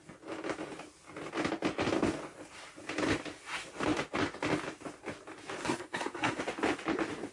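Inflatable vinyl swim ring squeaking and rubbing in irregular bursts as it is handled and lifted, with short sharp squeaks and scrapes.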